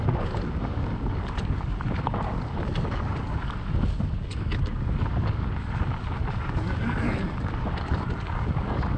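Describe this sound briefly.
Wind buffeting the microphone of a bike-mounted camera while riding a rough dirt trail: a steady low rumble with scattered clicks and knocks from the bike jolting over the ground.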